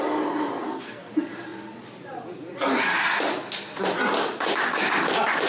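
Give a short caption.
An audience laughing.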